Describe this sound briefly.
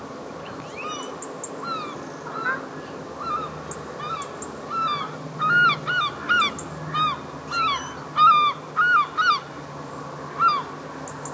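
Geese honking.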